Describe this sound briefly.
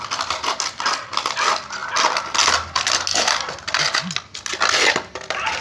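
A puppy playing and mouthing at the ground.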